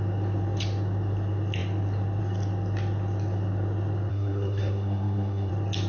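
Steady low hum throughout, with a few faint clicks and wet squishy sounds of someone eating with their fingers: picking at fried fish and chewing.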